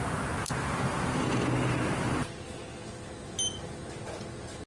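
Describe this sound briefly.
Low vehicle rumble from the trucks on the highway, with a few sharp metallic clicks.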